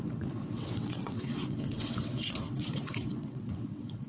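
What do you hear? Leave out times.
Small dogs chewing food out of a person's hand, with light jingling clinks of the metal ID tags on their collars.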